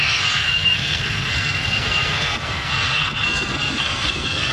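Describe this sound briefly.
Airliner engines running loud.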